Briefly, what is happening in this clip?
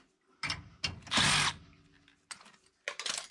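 Cordless drill-driver run in short bursts, among clicks and clanks of hand tools against furnace sheet metal and fittings.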